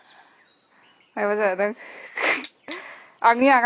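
A person sneezes: a short voiced intake sound, then a sharp breathy burst about half a second later. Voice follows near the end.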